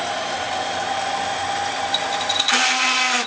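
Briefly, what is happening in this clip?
Metal lathe motor spinning up with a rising whine.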